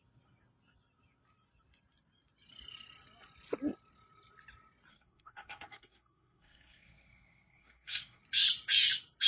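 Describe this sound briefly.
Caged black francolin calling.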